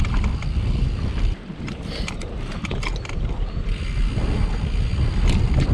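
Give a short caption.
Wind buffeting the microphone of a camera on a moving bicycle, with rattling and knocking from the bike and its tyres over the bumpy dirt forest trail.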